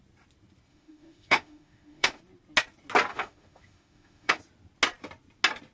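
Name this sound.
knocks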